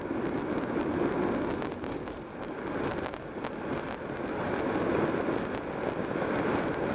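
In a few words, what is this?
car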